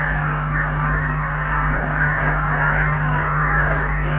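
Steady hiss and static of an open AM CB radio channel, cut off above and below like a radio voice, with a steady low hum underneath, heard on an old reel-to-reel tape recording.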